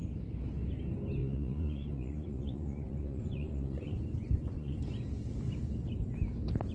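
Outdoor ambience: a steady low rumble with faint bird chirps and thin, high, falling whistled notes scattered throughout. A few sharp clicks come near the end.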